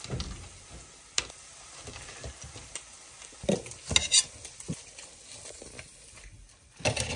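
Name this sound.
frying eggs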